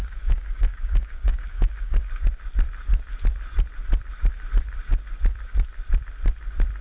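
Running footfalls of the runner carrying the camera, thudding evenly about three times a second as each stride jolts the body-mounted camera, over a faint steady hiss.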